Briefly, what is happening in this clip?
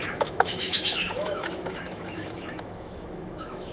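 White doves' feathers rustling and scratching as the adult preens its chick in the nest, with many scattered small clicks and a few faint, short, high bird chirps.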